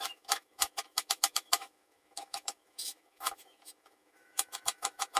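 Kitchen knife chopping an onion on a wooden cutting board: quick, even knocks of the blade on the wood, about seven a second, slowing to a few scattered strokes in the middle before picking up again.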